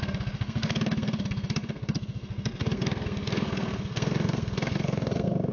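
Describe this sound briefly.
Small single-cylinder dirt bike engine running hard under a rider.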